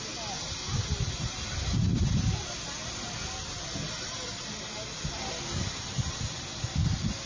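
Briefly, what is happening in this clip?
Steady hiss of steam escaping from the standing narrow-gauge steam locomotive 99 2324-4, with a few short low rumbles over it.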